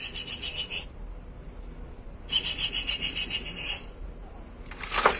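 Insect calling in two rasping bursts of fast pulses, over a faint steady high drone, with a brief high whine near the end.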